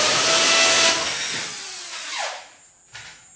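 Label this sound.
electric drill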